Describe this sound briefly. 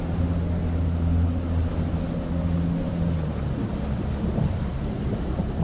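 Suzuki outboard motor running at low speed, a steady low drone, with water rushing along the hull.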